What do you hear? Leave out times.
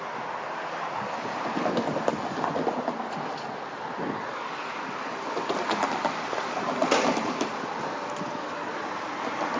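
Vehicles passing through a railway level crossing: a rumbling noise that swells and fades several times, with a few sharp clicks.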